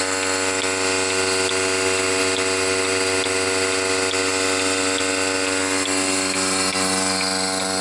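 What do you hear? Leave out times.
Portable milking machine's electric vacuum pump running steadily with a droning hum while milking is under way.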